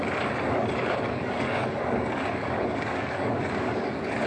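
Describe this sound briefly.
Hundreds of drummers playing together, a loud, dense wash of massed drumming.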